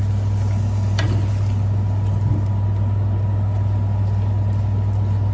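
Chicken and vegetables simmering in sauce in a frying pan while being stirred with a wooden spatula, with one sharp knock of the spatula about half a second in, all over a steady low hum.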